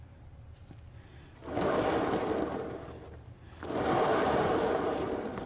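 Hand-spun turntable under a paint-covered canvas, whirring in two spins of about a second and a half each, a moment apart, as it is turned to spread the poured paint outward.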